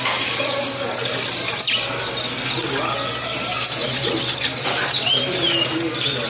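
House sparrows chirping now and then: short, scattered chirps, with sharper calls about one and a half and four and a half seconds in, over a faint steady low hum.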